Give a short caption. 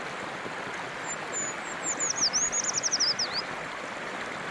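Woodland birdsong over the steady rush of a river.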